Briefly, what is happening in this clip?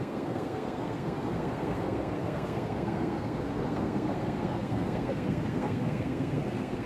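Steady rushing roar of the Akiu Great Falls, a large waterfall, with a couple of soft knocks from footsteps on the stone steps.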